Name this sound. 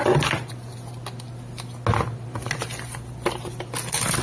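plastic bag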